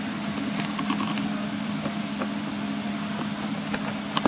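A steady low hum over room hiss, with a few faint clicks near the end.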